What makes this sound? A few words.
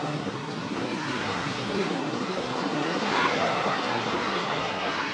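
jet engine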